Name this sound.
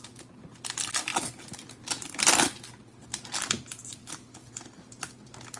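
card pack wrapper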